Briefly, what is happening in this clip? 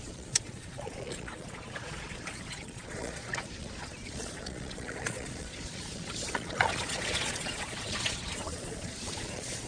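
Water trickling and lapping around a small fishing boat, with scattered small knocks and splashes over a steady low background.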